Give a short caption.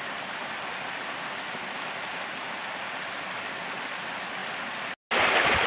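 Mountain stream running over rocks and small cascades, a steady rush of water.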